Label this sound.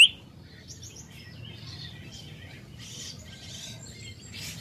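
songbird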